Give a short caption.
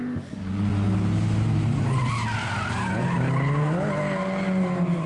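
Audi quattro rally car's turbocharged five-cylinder engine revving up and down over and over while the car is spun in circles on tarmac.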